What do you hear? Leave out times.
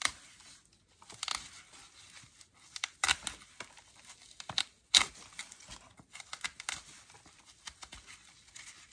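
Dry roots and papery outer scales of a double amaryllis bulb being scraped and peeled off with a blade: irregular dry crackling and tearing, with short pauses between strokes.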